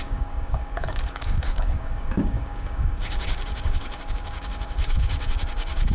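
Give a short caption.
A toothbrush scrubbing the solder side of a freshly soldered circuit board.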